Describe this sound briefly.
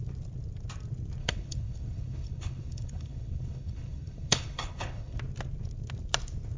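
Wood fire in a fireplace crackling: irregular sharp pops and snaps over a steady low rumble, with a few louder pops standing out.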